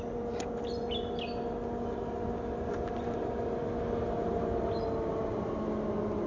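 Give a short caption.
WDM-3A diesel locomotive (ALCO V16 engine) approaching at speed at the head of an express train: a steady engine drone made of several held tones that slowly drop in pitch.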